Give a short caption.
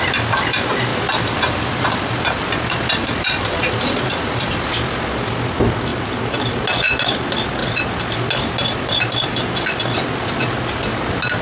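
Metal spoon clinking and scraping against glass bowls in irregular taps as set jelly is cut up and spooned out.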